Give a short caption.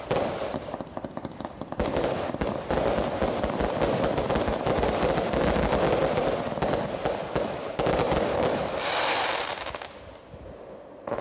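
Category 2 consumer fireworks firing a dense barrage: launches and bursts follow one another almost without pause.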